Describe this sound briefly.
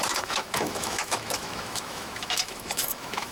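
Keys jangling and small rattles as someone gets into a car.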